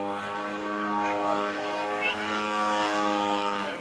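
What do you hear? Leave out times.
The propeller and gasoline engine of a large radio-controlled Pitts Model 12 scale biplane, a DA-100 engine of about 10 horsepower, running in flight. It holds a steady drone that sags in pitch and climbs back several times as the throttle is eased and reopened through aerobatic manoeuvres.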